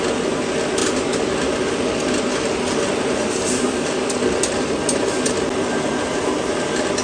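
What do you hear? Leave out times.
Steady drone of forge-shop machinery running, the electric motor driving the furnace blower and power press, with scattered light metallic clinks of tongs and steel rods.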